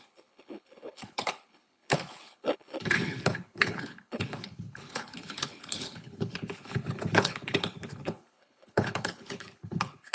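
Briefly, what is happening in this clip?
Small hard plastic pieces of a toy doctor play set clicking and clattering as they are picked up, handled and set down, with the clear plastic storage box they sit in knocking now and then.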